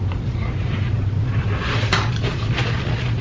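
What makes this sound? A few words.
paper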